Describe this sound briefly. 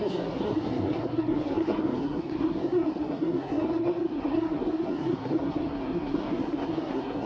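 R62 subway car running through a tunnel, heard from inside.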